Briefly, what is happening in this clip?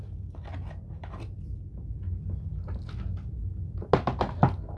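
Scattered light ticks and taps over a low hum.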